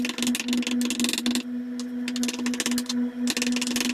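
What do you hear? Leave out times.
Chef's knife chopping rapidly on a wooden cutting board as raw chicken is minced.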